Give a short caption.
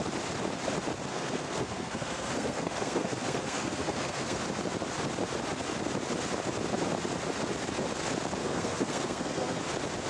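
Steady cabin noise of a Lotus Elan M100 at speed, its 1.6-litre four-cylinder engine running under even load, mixed with tyre and wind noise.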